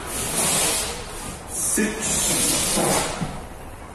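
Rustling and swishing of heavy cotton aikido uniforms and bare feet brushing the mats as two people move and drop to kneeling. The noise comes in several bursts, with two short, sharper sounds about a second apart near the middle.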